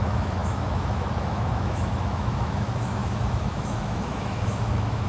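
Outdoor ambience: steady background noise with a low hum under it, and faint short high chirps about once a second.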